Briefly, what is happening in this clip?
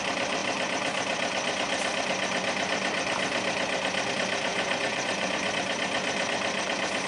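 Diesel engine of a DAF heavy-haulage tractor unit idling steadily.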